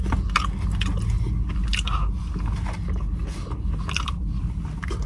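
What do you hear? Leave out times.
A person chewing a mouthful of burrito close to the microphone, with scattered short mouth clicks over a faint low hum.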